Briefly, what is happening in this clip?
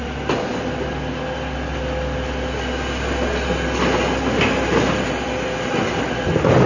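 Volvo FE 300 refuse truck's engine running while its rear hydraulic bin lifter whines steadily, raising a wheelie bin to tip it.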